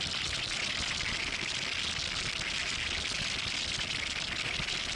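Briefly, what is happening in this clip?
Steady rushing wind noise on the microphone of a camera on a motorcycle moving at highway speed, an even hiss that covers any engine sound.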